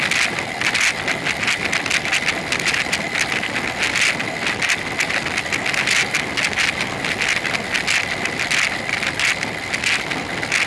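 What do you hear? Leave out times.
Bicycle riding along a paved road: a steady rush of wind and tyre noise with frequent irregular clicks and rattles.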